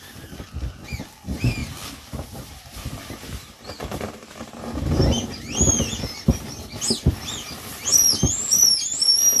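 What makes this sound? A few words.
inflatable toy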